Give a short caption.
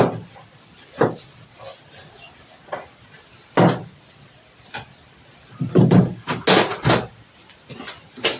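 Scattered sharp knocks and clatters of objects being handled at a whiteboard and set down on a wooden table.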